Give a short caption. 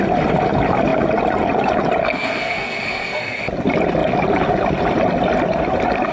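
Scuba diver breathing through a regulator, heard underwater.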